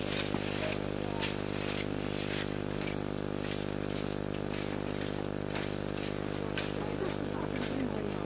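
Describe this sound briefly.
A steady hum made of several even tones runs under the whole recording.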